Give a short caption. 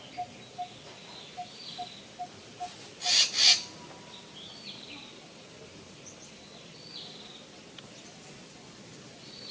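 Birds chirping outdoors, with short high calls scattered throughout.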